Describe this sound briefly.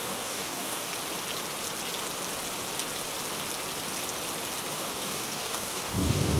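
Steady rain.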